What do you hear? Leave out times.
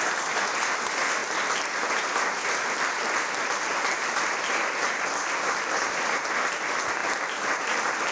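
A large audience applauding steadily, many hands clapping at once.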